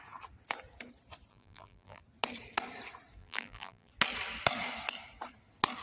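Corroded cartridge from magnet fishing being knocked and scraped against concrete to work the bullet loose: a string of irregular sharp knocks, about two or three a second, with rasping scrapes near the start and again about halfway through.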